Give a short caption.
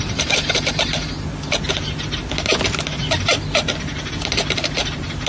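A domestic cat purring while it is scratched under the chin.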